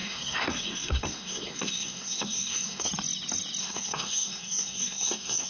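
Irregular clicks and taps of a knife cutting into a milkfish on a wooden board as it is cleaned. Crickets chirp steadily behind, in an even rapid pulse.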